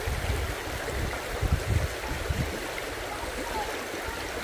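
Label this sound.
stream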